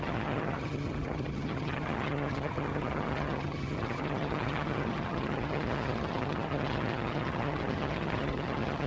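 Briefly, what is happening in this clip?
Wind rushing over the microphone of a moving motorcycle at road speed, with the bike's engine running underneath.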